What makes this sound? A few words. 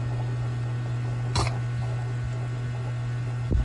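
electrical hum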